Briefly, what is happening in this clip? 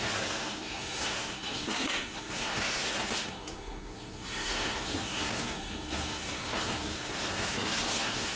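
Hollow plastic ball-pit balls clattering against each other, together with the rustle of a pop-up nylon play tent, as a toddler crawls and rolls through them; irregular clicks and knocks over a steady rustle.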